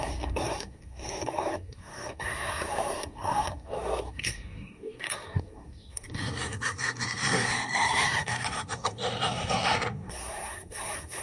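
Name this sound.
leather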